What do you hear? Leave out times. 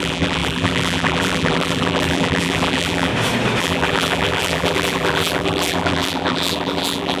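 Steam-hauled passenger train passing close by, its carriage wheels clicking in a fast, even rhythm over the rail joints.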